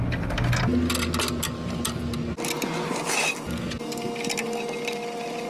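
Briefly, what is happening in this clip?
Plastic clicks and rattles of the walk-behind leaf blower's handle being fitted, its knobs turned and tightened by gloved hands, over a steady low hum.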